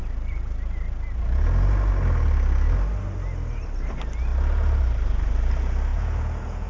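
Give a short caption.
Rushing floodwater under a steady low rumble of wind on the microphone.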